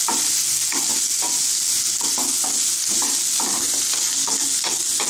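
Wooden spatula stirring and scraping a frying onion and cabbage mixture in a non-stick pan, about three short scrapes a second over a steady sizzle.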